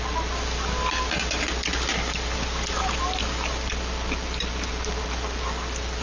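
Light clicks and taps of a metal spoon against a glass bowl of rice. A quick cluster comes about half a second in, then scattered single ticks, over a low steady hum.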